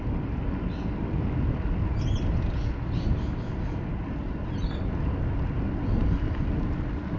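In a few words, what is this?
wind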